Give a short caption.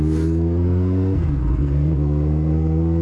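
Suzuki GSX-R 600 inline-four motorcycle accelerating hard through an exhaust with its dB killer (baffle) removed, very loud.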